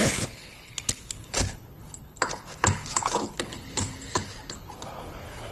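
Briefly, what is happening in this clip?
Air-powered mini grinder with a 24-grit disc grinding a motorcycle fender down to bare metal.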